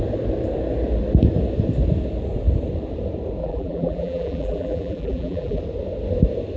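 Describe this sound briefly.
Steady low outdoor background rumble with a faint hum, broken by two sharp knocks.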